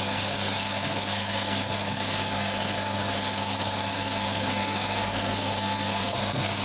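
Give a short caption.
Hot vegetable oil sizzling steadily in a frying pan as chopped onions are tipped in over garlic, ginger and whole spices.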